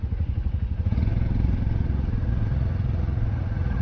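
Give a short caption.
Onboard sound of a motorcycle on the road.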